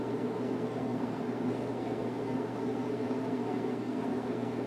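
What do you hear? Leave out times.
Steady hum and whir of running saltwater aquarium equipment, such as circulation pumps, with an even low drone.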